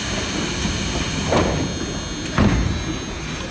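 Tobu Railway commuter train's sliding passenger doors closing before departure: two knocks about a second apart, the second a louder thud, over the steady station background.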